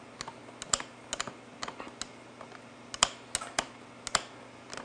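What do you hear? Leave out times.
Sharp, irregular clicks and taps from a screwdriver and plastic fairing parts as screws go into a Suzuki Hayabusa's right fairing.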